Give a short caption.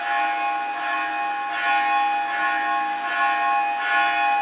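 Temple bells ringing continuously in quick, even strokes, their tones ringing on and blending into a steady peal.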